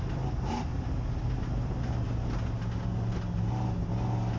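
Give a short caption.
A dirt-track stock car's engine heard from inside the cockpit, its pitch rising and falling with the throttle as it circles the oval, over a constant rushing noise.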